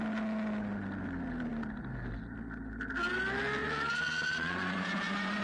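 Stand-up scooter's motor running, its pitch dropping as it slows for about two seconds, then rising steadily as it speeds up again, over a steady rush of wind and road noise.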